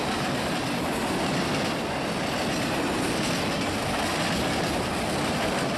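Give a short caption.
CSX freight train of boxcars, coil cars and covered hoppers rolling past at close range: a steady rumble and clatter of steel wheels on the rails.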